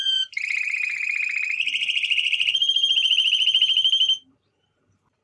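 Male domestic canary singing: three short notes, then fast rolling trills that step up in pitch twice, cutting off abruptly about four seconds in.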